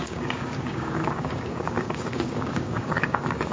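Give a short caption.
Wooden spatula stirring and turning chunks of young jackfruit in a pan, with many small clatters and scrapes over a steady background noise.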